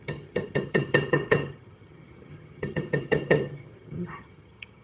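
Wire whisk rapped against the rim of a glass mixing bowl to knock thick cake batter off it: two quick runs of ringing glass clinks, about seven and then five strikes.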